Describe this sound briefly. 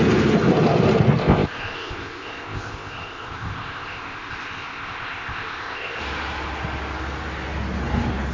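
Claas Jaguar 970 forage harvester's MAN V8 engine running steadily under load while chopping sorghum.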